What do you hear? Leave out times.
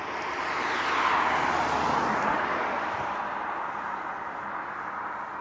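A vehicle passing by.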